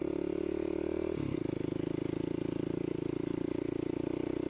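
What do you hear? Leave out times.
Kawasaki KLX250SF supermoto's single-cylinder four-stroke engine running at a steady cruising throttle on a gravel trail, heard from on the bike.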